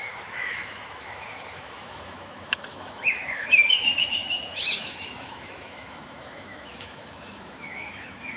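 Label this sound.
bird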